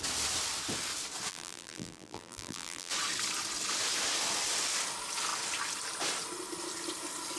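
Kitchen tap running into a stainless steel sink, the stream splashing over a sea bream that is rubbed clean by hand as its blood line is washed out. The rush of water swells and eases, and a faint steady hum joins about six and a half seconds in.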